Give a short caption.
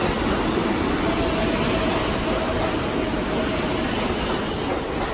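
New York City subway train on the IRT Lexington Avenue Line running on the rails with a loud, steady rumble.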